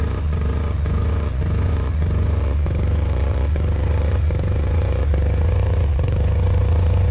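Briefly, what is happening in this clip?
Four-wheeler (ATV) engine running under way, with a steady fast clatter and rattle over it.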